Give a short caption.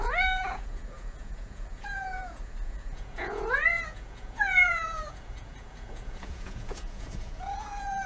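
Cat meowing again and again.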